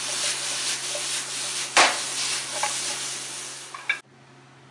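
Bell pepper pieces sizzling in hot oil in a frying pan as they are tossed, with one loud sharp clack about two seconds in. The sizzle cuts off suddenly about four seconds in as the pan is lifted off the gas burner, leaving a much quieter steady background.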